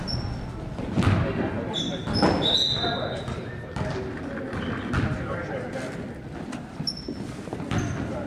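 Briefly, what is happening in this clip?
Basketball being dribbled on a hardwood gym floor, with thuds of play and short high sneaker squeaks from players running, over the voices of players and spectators.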